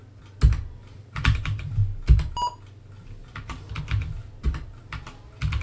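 Computer keyboard keys clicking as numbers are typed in and Enter is pressed, with one short beep about two and a half seconds in from the emulated Apple II speaker, sounded by a 6502 assembly routine that toggles the speaker at the entered pitch and duration.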